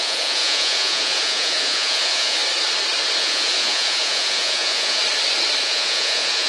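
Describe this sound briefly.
Handheld hair dryer running steadily during a blow-dry.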